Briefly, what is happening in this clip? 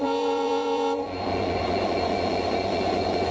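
WDP4D diesel locomotive idling steadily.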